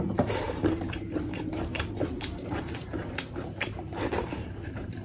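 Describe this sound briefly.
Close-up eating sounds: chewing and mouth clicks from rice and mutton curry eaten by hand. There are many short, soft clicks and a few slightly louder stretches of chewing.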